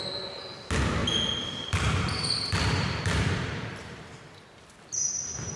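A basketball bouncing on the court about five times, roughly a second apart with a longer pause before the last, as a player dribbles before a free throw. Short high sneaker squeaks come in between.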